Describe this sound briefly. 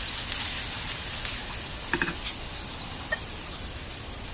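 Peas and diced carrots sizzling in olive oil in a frying pan: a steady hiss with scattered small pops and crackles.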